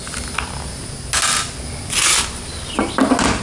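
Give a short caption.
Cordless power driver running in short bursts, about ten in all, as it spins the 5/16 hex-head case screws out of a welder's sheet-metal back panel.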